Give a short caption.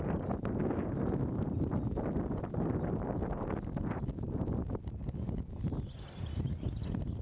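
A horse's hoofbeats at the canter, with a heavy low rumble underneath.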